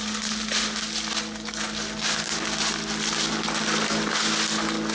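Footsteps on a path of dry leaves and twigs, a dense crackling that grows louder as the walkers come closer, over a steady low hum.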